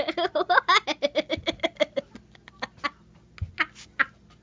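A young girl giggling: a quick run of short laughs that trails off after about two seconds, then a few brief laughs near the end.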